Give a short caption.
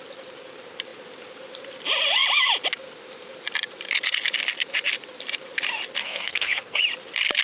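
Underwater camera housing scraping and knocking against a rocky bottom: bursts of crackling and scratching.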